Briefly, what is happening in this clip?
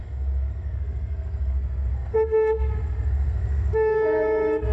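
Diesel freight locomotive approaching with a steady low engine rumble.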